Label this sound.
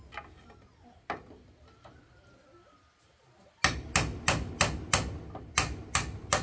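hammer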